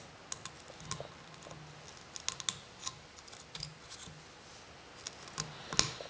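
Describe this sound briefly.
Light, irregular clicks and taps of fly-tying tools as the thread is whip-finished at the vise.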